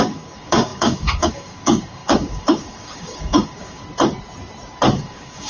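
A stylus clicking and scratching on a writing surface as words are handwritten: about a dozen short, irregular taps.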